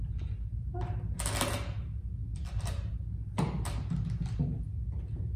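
Latch hardware on a wooden toddler latch board worked by hand: a slide latch scraped across, with small clicks and knocks as the little hinged door is unlatched and opened.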